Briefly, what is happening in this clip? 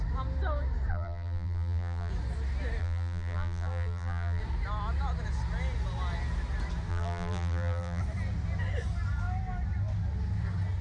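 People's voices chattering over a steady, loud low rumble.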